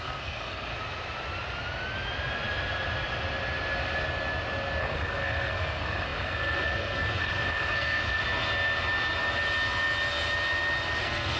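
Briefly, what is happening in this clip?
Airliner jet engines at a runway.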